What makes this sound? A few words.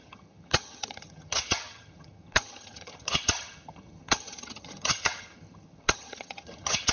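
BB gun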